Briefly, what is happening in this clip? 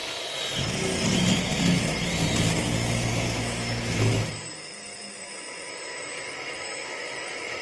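Electric hydraulic pump of a 1/14 LESU hydraulic RC road roller running with a steady whine.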